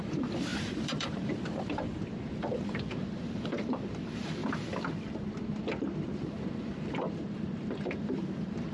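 Small fishing boat on the water: a steady low motor hum with irregular sharp knocks and slaps, roughly one a second.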